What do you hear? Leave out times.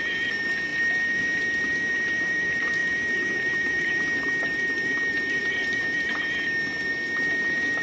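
A high insect call over light rain.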